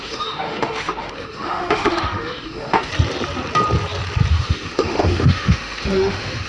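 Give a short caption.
Onions and tomatoes frying in an aluminium kadai, with a metal slotted ladle scraping and clinking against the pan as they are stirred.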